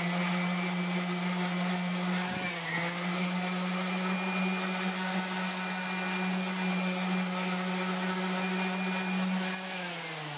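DeWalt 5-inch random orbital palm sander running at full speed, pressed against dried drywall joint compound: a steady motor hum with a sanding hiss. Near the end it slows down, its pitch falling.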